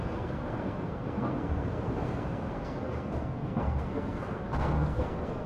sound of waves under the pier. this harbour was destroyed by heavy winter storms years ago, shortly after it was built. it's supposedly the smallest harbour of the world.